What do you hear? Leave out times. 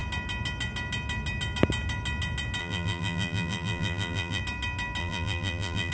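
Old mechanical railroad crossing bell ringing in rapid, even strokes.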